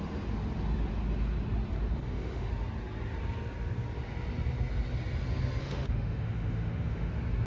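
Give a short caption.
City street traffic: motor vehicles running and passing.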